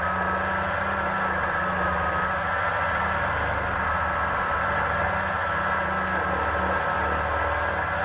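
Blade 350 QX quadcopter's four brushless motors and propellers running in flight, heard from the onboard GoPro: a loud, steady whine that wavers slightly in pitch.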